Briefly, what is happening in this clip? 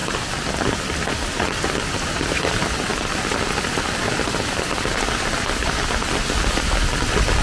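Steady rain falling, with a dense pitter-patter of individual drops.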